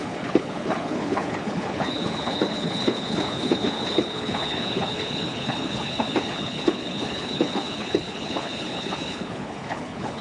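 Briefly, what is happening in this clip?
London Northwestern electric multiple-unit trains running slowly through curving pointwork, with their wheels giving a high, steady squeal that comes and goes on the curves.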